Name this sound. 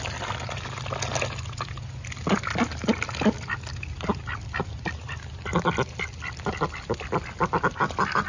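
duck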